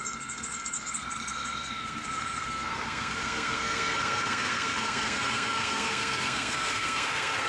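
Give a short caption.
Freight train hauled by two NR class diesel-electric locomotives approaching and growing steadily louder.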